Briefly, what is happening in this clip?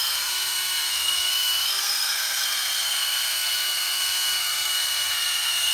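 Battery-powered drill spinning up and running steadily as it bores a hole down through hard-packed soil and layered sedimentary rock, a constant motor whine over the grinding of the bit.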